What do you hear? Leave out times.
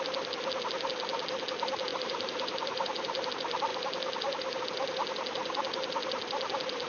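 Underwater sound picked up by a GoFish Cam towed through the water behind a swimbait: a steady mechanical hum with rapid, even ticking.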